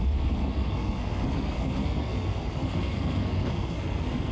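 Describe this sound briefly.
Container freight train hauled by an EF210 electric locomotive passing through at speed, a steady loud rumble of many wagon wheels rolling along the rails.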